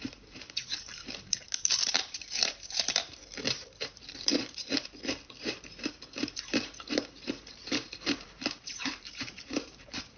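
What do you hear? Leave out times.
Freezer frost being bitten and chewed.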